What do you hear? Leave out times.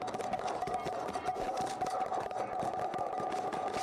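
Steady background drone with a held mid-pitched tone under a noisy hiss, unchanged through the picture cut to the logo.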